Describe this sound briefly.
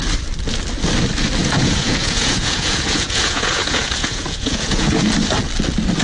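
Plastic ice bag crinkling while crushed ice crunches and rattles as it is shaken out into an insulated fish bag and packed down by hand.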